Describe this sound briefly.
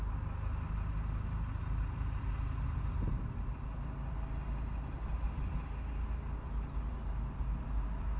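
Vehicle engine idling, heard from inside the parked cab as a steady low rumble.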